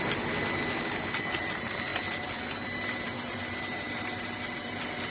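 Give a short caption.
Twin-screw PVC corrugated pipe extrusion line running.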